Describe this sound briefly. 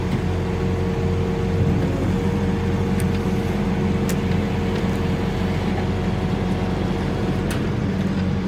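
Diesel engine of a refuse truck running steadily with the hum of the hydraulics driving its truck-mounted crane, which is lifting an underground waste container out of the ground.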